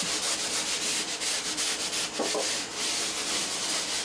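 A chalkboard eraser wiping chalk off a blackboard in repeated strokes, a faint dry rubbing hiss.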